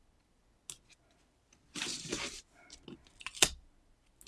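Cardstock being handled and pressed down by hand: scattered small clicks, a short rustle of paper sliding about two seconds in, and one sharp tap a little over a second later.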